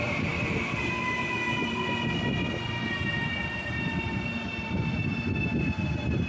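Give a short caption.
Electric commuter train passing close by: wheels clacking in a quick, even rhythm over the rail joints, over a high whine that slowly falls in pitch.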